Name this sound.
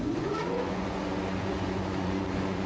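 chiller motor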